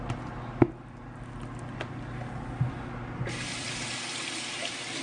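A few light knocks and clicks, then a kitchen water tap is turned on about three seconds in and runs steadily.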